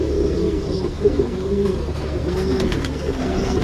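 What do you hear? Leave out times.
A group of pigeons cooing continuously, many low coos overlapping one another, with a few short sharp sounds among them, one of them a quick flutter of wing flaps.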